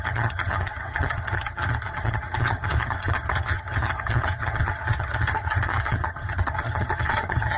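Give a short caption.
Homemade battery-powered tracked robot driving, its drive motors and gearing running steadily with a dense rattle of the tracks, heard from a camera mounted on the robot's body.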